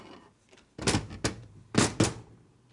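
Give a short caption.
Metal hand tools and engine parts clinking and clanking on a steel workbench while a screwdriver works the cam cover screws of a Harley shovelhead engine case.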